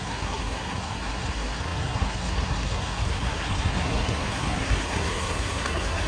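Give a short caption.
Street ambience dominated by a steady low rumble.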